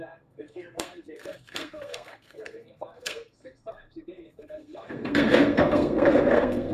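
Indistinct background talk, then about five seconds in a loud rush of noise lasting about two seconds.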